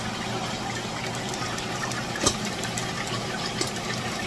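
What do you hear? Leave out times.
Pot of galunggong fish in salted water boiling with a steady bubbling hiss over a low steady hum, and a few sharp clinks of the glass pot lid.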